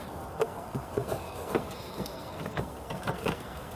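A string of about ten irregular light clicks and knocks of plastic parts being handled: the air filter housing and intake duct of a Jeep Compass being fitted back into place.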